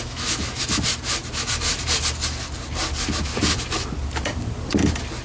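Flat watercolour brush scrubbing back and forth on a ceramic plate palette, mixing paint in quick faint scratchy strokes, with two soft knocks in the second half.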